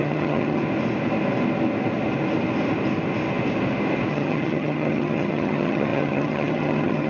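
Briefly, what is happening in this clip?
Inside the cabin of a Boeing 747-400 climbing after takeoff: the steady rush of its turbofan engines and the airflow.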